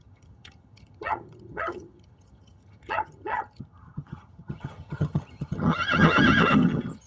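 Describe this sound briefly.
A run of farm animal calls.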